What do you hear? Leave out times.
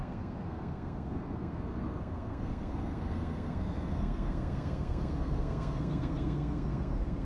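Loaded Western Star logging truck driving past on the highway.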